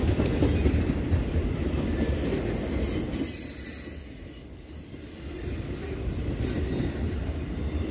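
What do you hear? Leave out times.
Freight cars rolling past at close range: steady noise of steel wheels on rail.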